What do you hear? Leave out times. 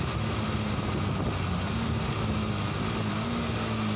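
Modenas NS200's single-cylinder engine running at about 120 km/h under heavy wind rush over the microphone.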